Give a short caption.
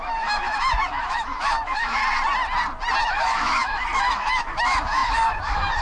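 A large flock of snow geese calling overhead: a dense, continuous chorus of overlapping honks.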